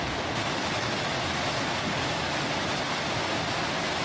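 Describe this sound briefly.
A steady rushing hiss with a few light clicks.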